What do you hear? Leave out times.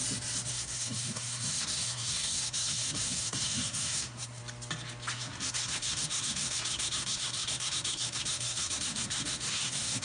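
Fine 400-grit sandpaper rubbed by hand in quick back-and-forth strokes over the varnished wooden hull of a half model, a light scuff-sanding of the varnish between coats.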